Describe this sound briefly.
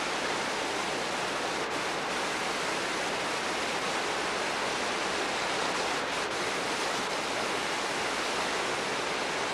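Whitewater river rapids rushing over and around boulders: a steady, even rush of water noise.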